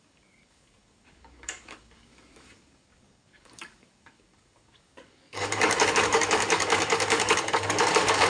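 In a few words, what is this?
sewing machine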